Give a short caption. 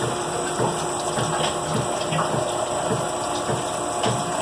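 Industrial sludge dewatering machine running, its screw auger turning through wet sludge.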